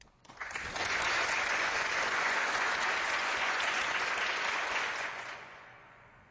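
Audience applauding, swelling in within the first second, holding steady, then dying away after about five seconds.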